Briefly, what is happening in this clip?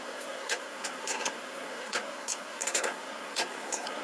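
Filled glass jars and their lids being handled and closed.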